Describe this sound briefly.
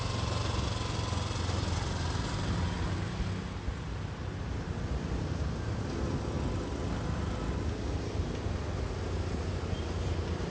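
Road traffic: the steady drone of many vehicles' engines and tyres, heaviest in the low rumble, with no single vehicle standing out.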